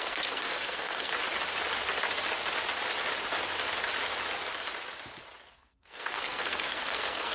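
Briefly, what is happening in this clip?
Heavy rain falling on a hard surface: a steady, dense hiss with a few faint drop ticks.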